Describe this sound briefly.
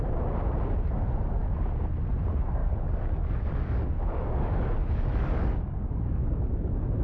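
Wind buffeting the microphone of a handheld action camera in paragliding flight: a loud, steady rumble of rushing air.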